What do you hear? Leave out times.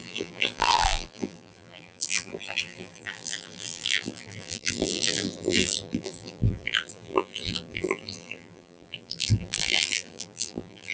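A person chewing a mouthful of Indomie Mi Goreng fried noodles close to the microphone, with wet, sticky mouth sounds and small clicks.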